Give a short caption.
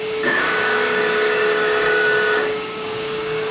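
Hydraulic pump and motor of a 1/14 scale all-metal RC excavator whining steadily while the arm moves.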